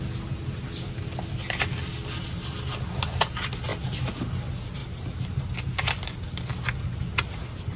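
Scattered light clicks, taps and short rustles of sticker sheets and paper being handled, over a steady low hum.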